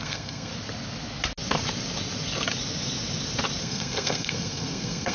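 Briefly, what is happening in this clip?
Metal blade of a hand hoe chopping into dry, stony soil.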